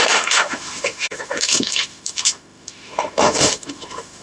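Handling noise: a plastic TactiPad drawing board being set down and slid into place on the drawing arm's base, with irregular scrapes and light knocks.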